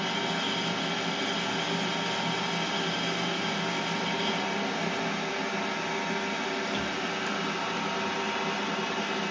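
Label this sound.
metal lathe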